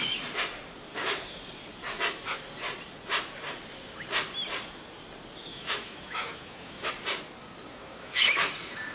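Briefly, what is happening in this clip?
Amazon rainforest ambience: a steady high-pitched insect drone throughout.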